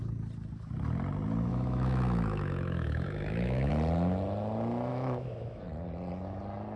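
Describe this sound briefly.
Fiat 500 Abarth's turbocharged 1.4-litre four-cylinder, stage 1 remapped and breathing through a stainless-steel exhaust silencer, accelerating hard away from the listener through the gears.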